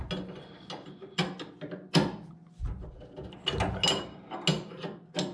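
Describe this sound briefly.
Wrench clinking on a bolt as it is set on, turned a little and reset again and again.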